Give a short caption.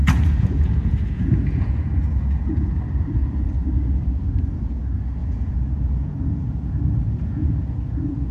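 Horse's hoofbeats on a sand arena surface as it canters, over a steady low rumble.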